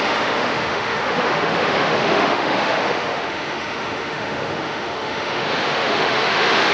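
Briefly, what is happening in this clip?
Small surf breaking on a sandy beach.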